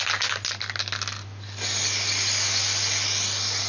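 Aerosol spray paint can being shaken, its mixing ball rattling rapidly, then, about two seconds in, a steady spray hiss as a light guide coat of paint goes onto the primed car door.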